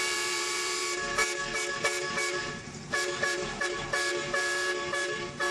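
Loud train horns fitted to an Oldsmobile Cutlass, sounding a chord of several notes: one long blast of about a second, then a rapid string of short honks with a brief lull about two and a half seconds in.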